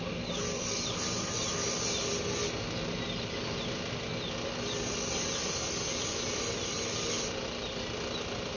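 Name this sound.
sanding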